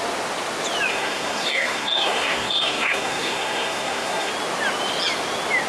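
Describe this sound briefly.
Wild birds chirping and calling over a steady outdoor hiss: many short, high, quick notes scattered throughout.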